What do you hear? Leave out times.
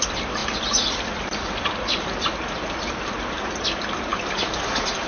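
Outdoor ambience.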